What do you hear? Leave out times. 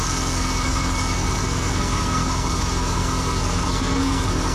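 Fiat 640 tractor's diesel engine running steadily under load, driving a Dogar wheat thresher as wheat sheaves are fed in: a continuous drone of engine and threshing drum.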